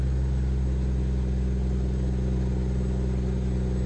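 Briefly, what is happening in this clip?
Caterpillar diesel engine of a loaded Peterbilt log truck running steadily under way, heard from inside the cab.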